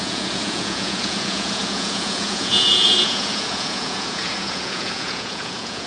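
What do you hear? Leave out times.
Traffic on a wet road: a steady hiss of tyres on rain-soaked pavement with the hum of passing car engines.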